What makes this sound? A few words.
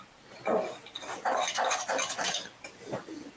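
metal frame parts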